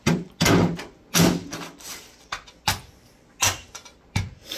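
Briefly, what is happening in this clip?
A series of about six sharp knocks as a wooden pole is beaten against a plastic CD/cassette stereo to break off its cassette door.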